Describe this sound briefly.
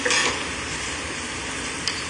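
Courtroom room tone during a pause in speech.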